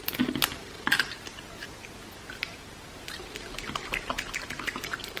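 Biting and chewing a crisp seaweed snack: a few sharp crunches in the first second or so, then fainter, scattered crackles as the chewing goes on.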